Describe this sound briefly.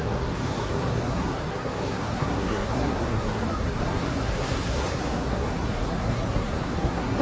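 Steady roar of gale wind and heavy surf, with a few louder hissing surges of breaking waves.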